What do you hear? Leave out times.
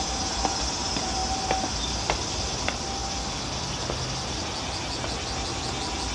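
Insects calling in a steady, high, even chorus.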